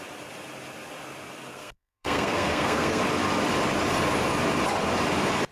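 Forklift truck running and driving: a loud, even mechanical noise with a steady hum. It starts abruptly after a moment of silence about two seconds in and cuts off suddenly near the end. Before it there is only quiet room tone.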